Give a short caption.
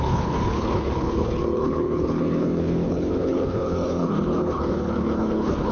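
Go-kart engine heard from the driver's seat during a lap, its pitch climbing in long rises as it accelerates and dropping back as it slows for corners, several times over.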